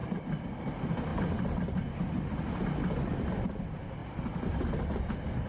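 Freight train's container flat wagons rolling past at close range: a continuous rumble with steel wheels clacking over the rails.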